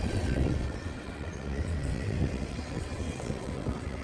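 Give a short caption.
Freight train of tall open-top cars rolling past close by: a steady rumble of wheels on rail, with a faint high squeal from the wheels.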